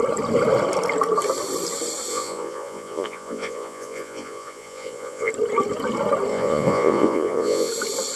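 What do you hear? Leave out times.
Scuba diver breathing through a regulator underwater.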